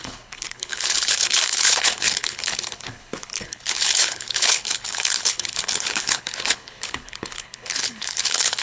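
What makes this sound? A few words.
pack wrapper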